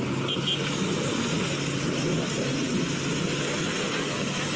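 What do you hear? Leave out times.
4x4 pickup engine running and revving up and down as it drives through deep mud.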